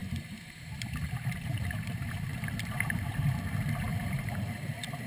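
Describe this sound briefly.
Diver breathing through a Third Lung hookah regulator underwater, heard through a camera housing.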